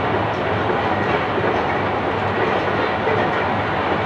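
Steady, even background room noise without speech, a low hiss-like rumble at moderate level.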